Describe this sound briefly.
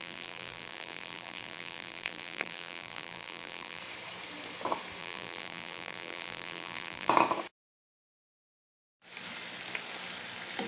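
Vegetables (napa cabbage, carrots, baby corn) sizzling in a nonstick wok with a steady hiss, with scattered light knocks of a wooden spatula against the pan as they are stir-fried.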